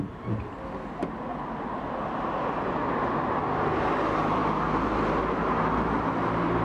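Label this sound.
car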